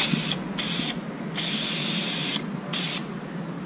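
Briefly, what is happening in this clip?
Aerosol spray can of Dupli-Color vinyl dye hissing as it is sprayed onto a carpet floor mat.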